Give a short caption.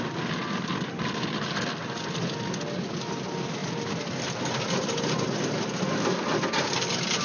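Automatic car wash heard from inside the car: soft-cloth wash strips scrubbing and slapping across the foamed windshield amid spraying water and the running wash machinery.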